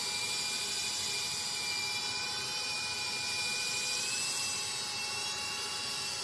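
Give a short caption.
Electric drill spinning an 800-grit polishing disc on a flexible attachment over wet marble.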